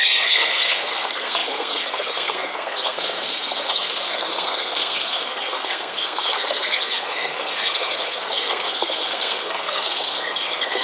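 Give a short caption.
Outdoor nature ambience.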